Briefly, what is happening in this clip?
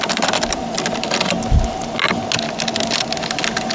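Socket ratchet clicking in short runs as 7 mm bolts are backed out.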